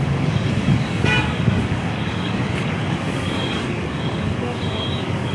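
Steady low traffic rumble, with a short vehicle horn toot about a second in.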